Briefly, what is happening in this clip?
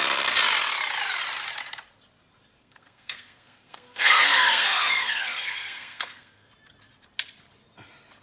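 Electric drill with a long bit boring a ring of holes into a plastered wall, run in about five bursts with short pauses between them.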